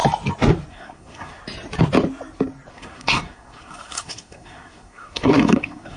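A few short, sharp knocks and rustles close to the microphone, the loudest about two and five and a half seconds in, with biting and chewing of a piece of yellow food.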